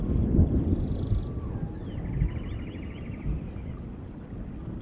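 Rainforest ambience: a steady low rush of falling water with several birds calling over it in rapid trills and short whistles, slowly fading out.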